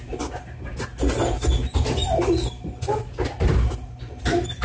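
Dog whining in short high notes, with a few sharp clicks and knocks between them; the loudest knock comes about three and a half seconds in.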